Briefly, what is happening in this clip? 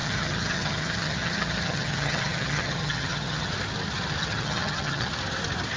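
A 1964 Allis-Chalmers B-10 garden tractor's single-cylinder engine runs steadily under load while it pulls a weight-transfer sled.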